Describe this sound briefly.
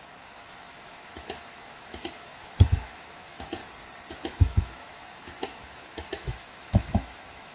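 Computer mouse and keyboard clicks: about a dozen short, irregular clicks with quiet gaps between them, as keys and mouse buttons are pressed.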